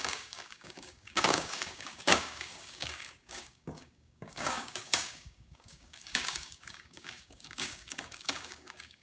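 Packing tape and cardboard being pulled and ripped off the top of a shipping box, in short irregular tearing and crinkling bursts, the loudest about one and a half to two and a half seconds in.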